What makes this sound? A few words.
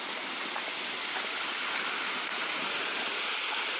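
stream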